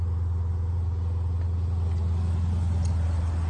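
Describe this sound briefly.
Dodge Challenger engine running at a loud, steady idle while a door chime beeps.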